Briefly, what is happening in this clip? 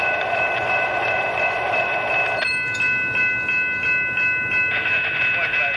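Brightline passenger trains sounding their horns and running by.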